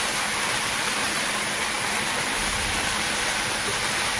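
Vegetables sizzling steadily in a stainless steel frying pan, an even hiss with no breaks.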